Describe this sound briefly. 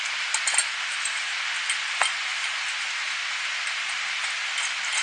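Two cats eating from one stainless-steel bowl: scattered small clicks and clinks of eating against the metal bowl over a steady hiss.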